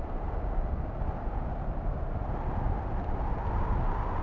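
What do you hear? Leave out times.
Rushing airflow and wind buffeting on a camera mounted on a rigid-wing hang glider's keel tube in gliding flight.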